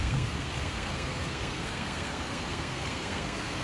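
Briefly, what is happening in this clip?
Heavy rain mixed with small hail pouring down: a loud, steady hiss.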